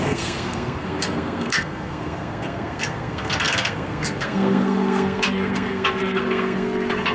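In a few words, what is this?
engine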